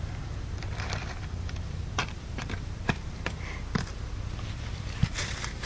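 Dry fallen leaves rustling and crackling as an animal roots through them, with scattered sharp crackles and a louder patch of rustling near the end, over a low steady hum.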